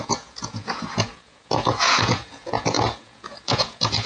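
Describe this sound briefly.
Computer keyboard typing: faint, irregular runs of quick keystrokes as a word is typed.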